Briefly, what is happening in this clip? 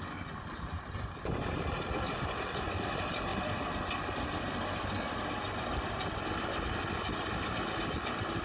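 Kubota tractor's diesel engine running steadily as it pulls a round baler through rice straw.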